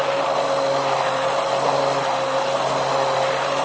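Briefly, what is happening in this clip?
Hand-held stick blender running steadily, its motor whirring as the blade purées strawberries and sugar in a stainless steel bowl.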